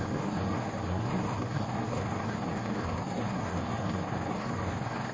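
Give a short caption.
Heavy diesel engine of large mining machinery running steadily, a constant drone that does not change in pitch or level.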